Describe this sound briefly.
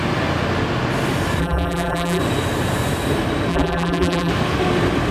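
DB Schenker Class 66 diesel-electric freight locomotive passing close by.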